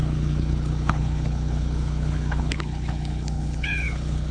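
A tortoiseshell cat gives one short, soft meow about three and a half seconds in, a friendly, attention-seeking call, over a steady low background hum with a few faint clicks.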